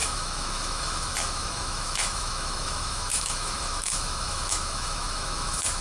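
Lettuce leaves being torn by hand into small pieces: about eight short snaps at irregular intervals, over a steady background hiss.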